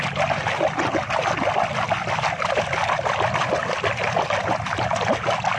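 Shallow muddy water splashing and churning as a hand scrubs a plastic toy figure in it: a fast, continuous patter of small splashes that starts just after the beginning.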